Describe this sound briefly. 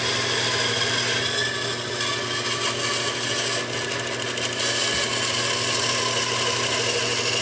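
Bandsaw blade cutting through a thick wooden spoon-blank block, the motor humming steadily under a shifting cutting whine as the block is turned along the curve.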